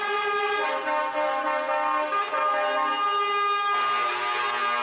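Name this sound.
air horn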